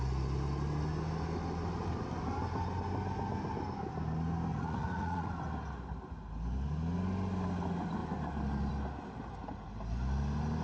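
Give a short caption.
Diesel engine of a CAT D7R crawler dozer working hard as it pushes through brush, with a high whine over the engine note.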